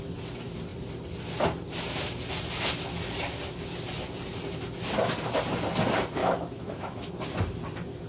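Kitchen handling noises at a counter: a sharp knock about one and a half seconds in, a run of clattering knocks in the middle, and a low thump near the end, over a steady low hum.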